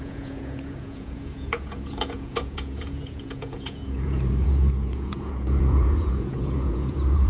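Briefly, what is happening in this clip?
A diesel engine idles steadily.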